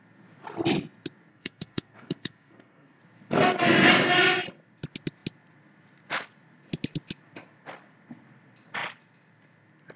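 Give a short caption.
Computer mouse clicking, with several quick double-clicks as folders are opened. Short scraping or rubbing noises fall between the clicks.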